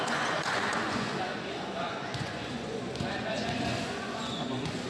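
Volleyball players' shouts and chatter echoing in a large indoor sports hall. The voices are loudest at the start and die down after a couple of seconds, with a few scattered knocks.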